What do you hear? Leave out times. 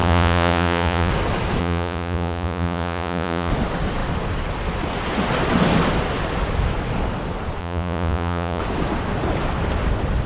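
Surf washing onto the beach, swelling and easing a few times, with wind buffeting the microphone.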